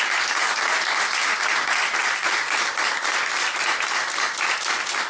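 A small group of people applauding, a steady patter of hand claps.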